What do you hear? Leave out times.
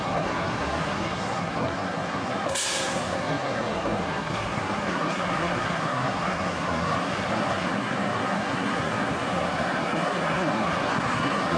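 Cummins six-cylinder diesel engine of a 1992 Taylor TE2505 lift truck running steadily as the truck is driven.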